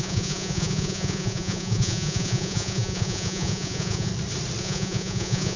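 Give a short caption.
Paddy thresher running.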